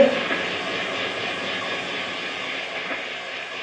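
A woman's long held sung note cuts off just after the start, leaving a steady rushing wash of noise that slowly fades; another held note starts near the end.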